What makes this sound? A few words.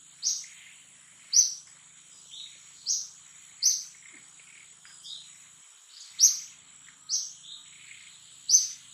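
bird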